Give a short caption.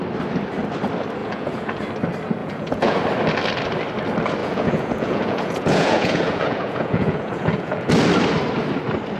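Many New Year's Eve fireworks going off across a city: continuous crackling and popping.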